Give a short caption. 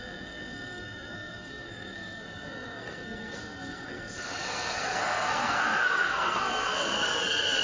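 JR East E233 series 2000 subseries electric train starting away from the platform.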